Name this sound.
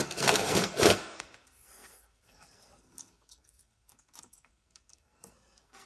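model bulldozer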